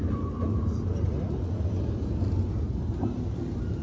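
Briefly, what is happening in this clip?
Norfolk Southern double-stack intermodal freight train rolling past, its loaded well cars' wheels running on the rails in a steady low rumble.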